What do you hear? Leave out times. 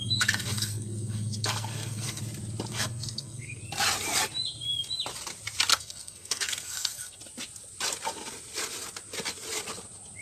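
Cement plaster being slapped onto a brick wall and spread with a steel trowel: irregular wet slaps and scrapes, some strokes much louder than others.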